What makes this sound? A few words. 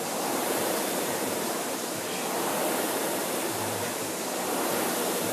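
rowing machine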